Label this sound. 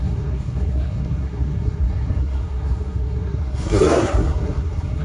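car engine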